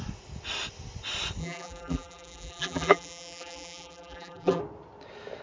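Short bursts of compressed air hissing from a blow gun into the brake port of a Bobcat T190 drive motor, pushing the spring-applied brake piston out of its bore. A few sharp metal clicks follow around two and a half seconds in, and a single knock about four and a half seconds in.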